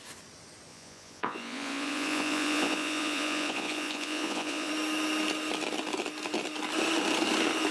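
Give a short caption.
Electric hand mixer whipping egg white in a bowl.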